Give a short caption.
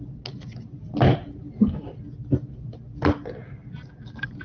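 2019 Bowman Draft baseball cards being flipped through by hand: scattered sharp snaps and slides of card stock, a few louder ones.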